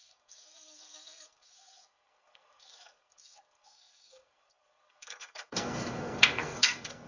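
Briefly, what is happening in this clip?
Hand tools working in an engine bay: scattered light metallic clicks and taps with short bouts of scraping.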